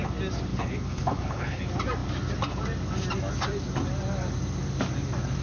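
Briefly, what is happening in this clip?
Speaker cabinets and road cases being moved on a stage: scattered knocks and clunks of heavy gear over a steady low rumble, with voices talking in the background.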